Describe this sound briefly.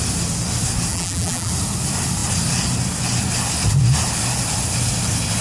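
Garden hose spraying water over a horse's coat, a steady hiss as the dirt is rinsed off.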